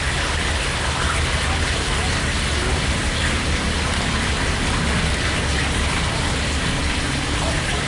碧雲寺竹林生態池, Hsiao Liouciou Island - Water sound
Water sound
Zoom H2n MS +XY
1 November 2014, ~15:00